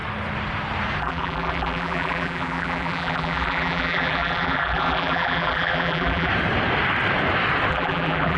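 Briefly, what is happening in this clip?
Jet airliner's engines running.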